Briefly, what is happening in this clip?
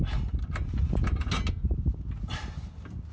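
Irregular metallic clicks and scrapes of hitch hardware, bolts on fish wire, being worked by hand inside the vehicle's frame rail.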